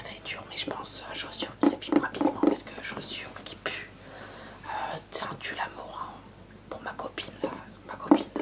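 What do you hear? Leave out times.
Close-up whispered speech in French: a young man whispering phrase after phrase, with short pauses between them.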